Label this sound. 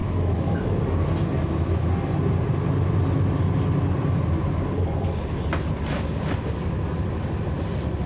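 bus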